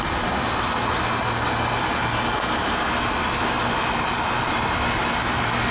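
Steady outdoor background noise with a low hum, and a few faint high bird chirps.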